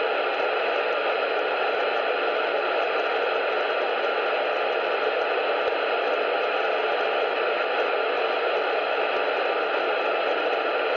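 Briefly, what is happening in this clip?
Loud, steady static hiss with no change and no speech in it, cut off below the low end as through a radio or phone channel.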